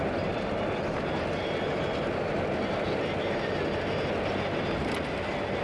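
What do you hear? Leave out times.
Engine and road noise of a moving vehicle heard from inside it.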